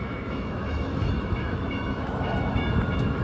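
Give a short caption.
A train rumbling past with high-pitched steel wheel squeal.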